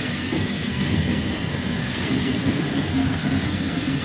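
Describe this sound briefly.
Battery-powered Brio wooden toy trains running: small electric motors whirring steadily as the wheels roll over wooden track.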